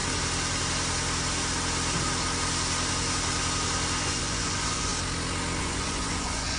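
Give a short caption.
A tractor-driven Dogar grain thresher and the Fiat 640 tractor's diesel engine powering it, running at a steady working speed: a continuous even machine drone with a steady low hum.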